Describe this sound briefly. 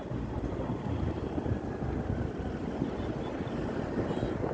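Wind buffeting the microphone over the steady low noise of a moving vehicle on the road.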